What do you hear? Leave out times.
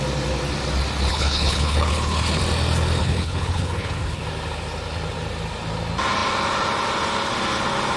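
Heavy diesel trucks driving past on a road, one of them a Nissan Diesel: a low engine drone that shifts in pitch.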